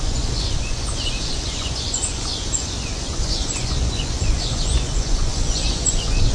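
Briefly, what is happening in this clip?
Birdsong: many short, quick chirps repeated rapidly and densely, over a steady low rumble.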